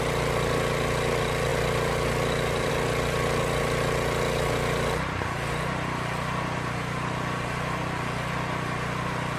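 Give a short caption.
Kohler engine on a Mi-T-M pressure washer running at high speed with the pressure set to maximum, working under the load of the pump while spraying, its governor opening the throttle wide.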